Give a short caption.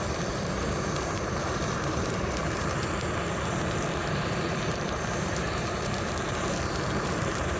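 Butane gas torch flame running with a steady rushing hiss as it melts and sets fire to a plastic toy lorry.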